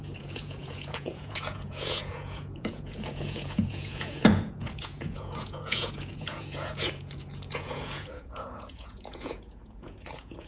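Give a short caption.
Close-miked eating by hand: wet chewing, lip smacking and sticky clicks as rice and beef in gravy are scooped up and eaten, many short sounds in a loose run.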